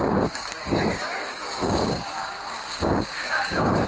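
Several short shouts carrying across an open football pitch, about a second apart, the first the loudest.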